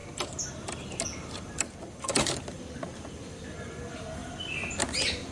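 A caged dove moving about in its wooden cage: scattered light clicks and taps, a short rustle about two seconds in, and another flurry near the end as it drops onto the perch. Faint high chirps of small birds sound in the background.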